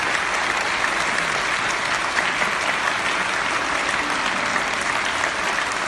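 Large audience clapping steadily, a dense, even applause.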